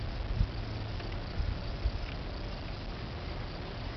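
Steady, even chirring of field insects such as crickets, with a few faint ticks.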